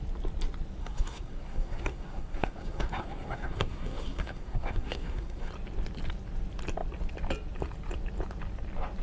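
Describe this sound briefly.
Close-miked chewing of smoked salmon and raw sliced onion: wet mouth sounds and small crunches.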